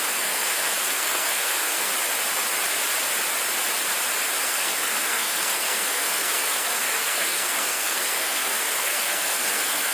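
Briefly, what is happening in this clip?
75-tonne-thrust kerosene and liquid-oxygen rocket engine firing steadily on a test stand during a long-duration hot-fire test: a constant rushing noise of exhaust that holds an even level throughout, with no change in pitch or sudden sounds.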